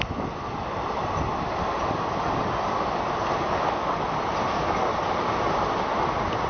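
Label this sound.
train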